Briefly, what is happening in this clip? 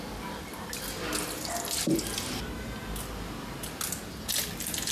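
Water poured in several short trickles from a small glass jar into the soil of a potted snake plant.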